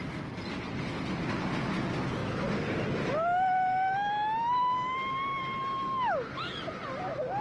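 Horror-train ride car rumbling and rattling along through the dark. About three seconds in, a long high wail starts, climbs a little, holds for about three seconds and then drops off sharply. Another wail starts near the end.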